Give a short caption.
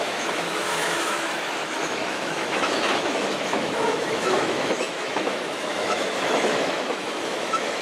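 Freight train of loaded auto rack cars rolling past close by, steel wheels clattering steadily over the rail joints.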